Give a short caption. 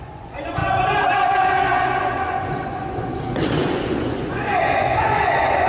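Indoor futsal game in a large echoing hall: players' voices shouting over the thuds of the ball being kicked and bouncing on the court.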